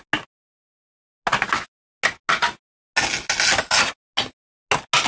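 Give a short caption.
Clear plastic packaging tray being handled, clicking and crinkling. There is a string of short clicks.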